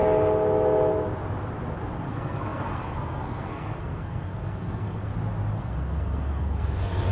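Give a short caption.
Diesel locomotive horn sounding as a train approaches.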